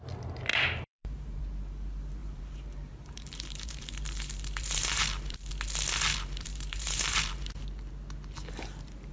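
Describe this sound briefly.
Hands kneading red slime packed with small foam beads: dense crackling and wet squelching with louder swells, over a steady low hum.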